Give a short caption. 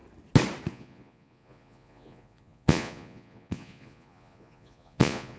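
Aerial fireworks bursting overhead.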